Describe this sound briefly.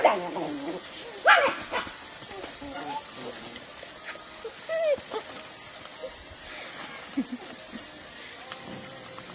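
German Shepherd puppy barking in play while lunging for a tug toy.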